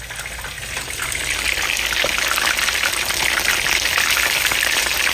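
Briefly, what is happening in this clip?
Beer-battered shrimp frying in hot oil in a skillet.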